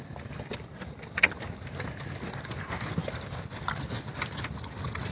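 Horses feeding at a black plastic trough: faint scattered clicks and knocks from the horses at the trough. The loudest knock comes about a second in.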